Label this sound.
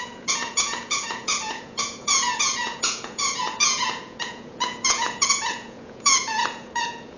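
squeaky toy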